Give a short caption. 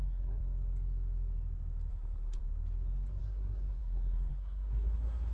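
Setra 309 HD coach's diesel engine running with a steady low hum.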